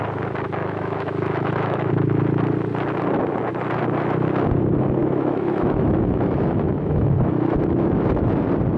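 Riding a Honda Supra X 125 FI: wind buffeting a helmet microphone over the bike's 125 cc single-cylinder four-stroke engine running. The engine note swells a few times as the throttle changes.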